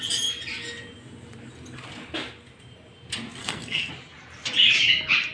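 Budgerigars chirping in short, scattered calls, with wing flutters and a couple of sharp clicks from the wire cage.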